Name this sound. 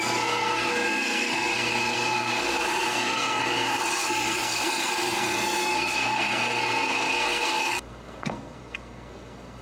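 meat saw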